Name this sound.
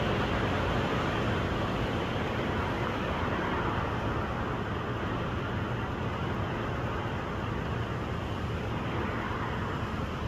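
road traffic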